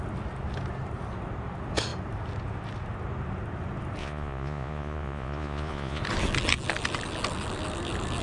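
Baitcasting reel being cranked over a steady low rumble, with occasional sharp clicks. About six seconds in, a sudden burst of rapid clicking and whirring starts as the rod is swept back on a hook set and the reel is wound fast against a hooked bass.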